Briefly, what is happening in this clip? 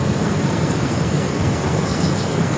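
Steady rush of sea surf mixed with wind noise on the microphone.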